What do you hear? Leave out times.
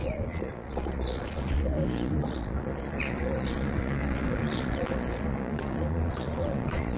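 Small garden birds chirping and singing, over a soft low rumble of gloved hands scooping and pressing wet soil daub onto a raised bed, with a few sharp clicks.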